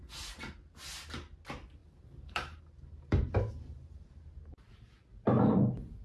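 A trigger spray bottle sprayed four times in quick succession, each a short hiss, followed by a click and a knock. Near the end comes a heavy thud, the loudest sound, as a lidded saucepan is set down on a wooden counter.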